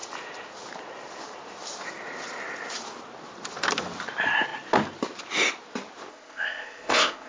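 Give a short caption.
Footsteps across grass.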